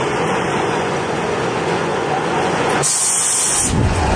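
Crawler crane's engine running steadily, with a short loud hiss of released compressed air about three seconds in, lasting under a second.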